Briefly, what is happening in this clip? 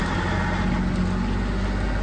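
A motor vehicle's engine running steadily.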